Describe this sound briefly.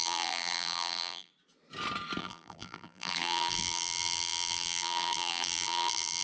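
Angle grinder running at full speed, its disc grinding the welded joint of a steel exhaust pipe.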